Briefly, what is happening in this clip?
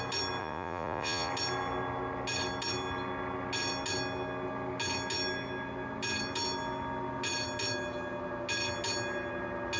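Classic electric bell of an AŽD 71 level-crossing warning signal ringing in rapid, evenly repeated strokes while the crossing's red lights flash to warn of an approaching train. A few steady humming tones sound beneath it.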